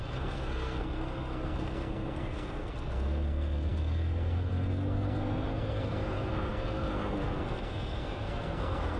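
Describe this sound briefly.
Vehicle engine under way, its pitch rising and falling several times as it speeds up and eases off.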